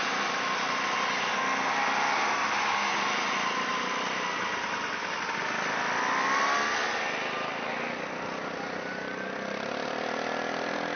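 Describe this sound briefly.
Motorcycle engines running throughout, with several machines accelerating away one after another, each engine's pitch rising as it pulls off.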